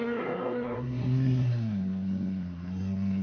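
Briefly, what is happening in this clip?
Small electric RC buggy's motor and gears whining, the pitch climbing again and again as it accelerates, over tyre noise on the ground.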